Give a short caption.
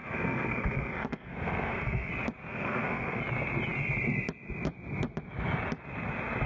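Aerial fireworks shells bursting one after another, dozens of sharp bangs across the whole stretch over a continuous rumbling background.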